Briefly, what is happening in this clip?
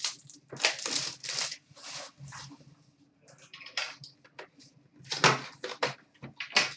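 Box cutter slicing and tearing open a sealed cardboard box of hockey cards and its wrapping: a long string of irregular sharp cracks, snaps and rips.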